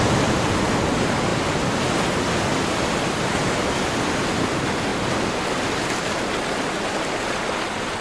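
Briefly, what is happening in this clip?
Sea surf washing onto a pebble beach, a steady rushing wash.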